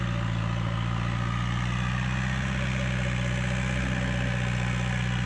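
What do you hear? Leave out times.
Off-road 4x4 engine idling steadily, a deep, even drone that holds without revving.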